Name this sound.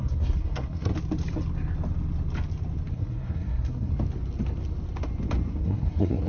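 handling noise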